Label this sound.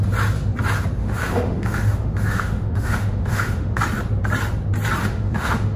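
plaster trowel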